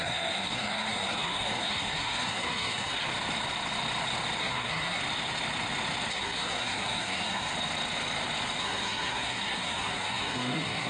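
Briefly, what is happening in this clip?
Diesel engine of a heavy-haulage truck tractor running steadily at low revs as it creeps along, pulling a long trailer loaded with a prestressed concrete beam. A steady high-pitched whine sits over the engine hum.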